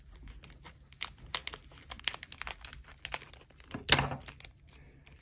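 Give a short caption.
Crinkling and crackling of a foil Pokémon card booster pack being handled and cut open with scissors, in scattered bursts.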